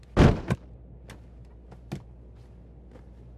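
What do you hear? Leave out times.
A man's strangled cry trailing off.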